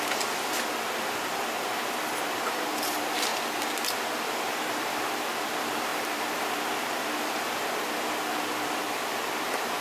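Steady background hiss with a faint steady hum, broken by a few light clicks and one sharper tick about four seconds in.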